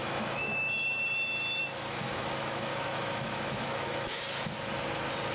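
Heavy road traffic running close by, a steady rumble with a high, steady squeal lasting about a second and a half near the start and a short hiss about four seconds in.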